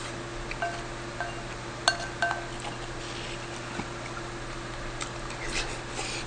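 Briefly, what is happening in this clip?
A wooden spoon and chopsticks tapping and scraping against a bowl while eating rice: a dozen or so scattered clinks, each leaving a short ringing tone. A steady low hum runs underneath.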